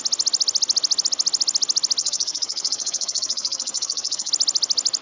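A belalang emas (golden grasshopper) calling: one long, high, rapid pulsing trill of about fourteen pulses a second that stops abruptly near the end, over steady trickling water.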